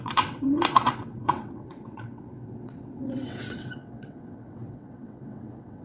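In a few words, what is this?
wire connector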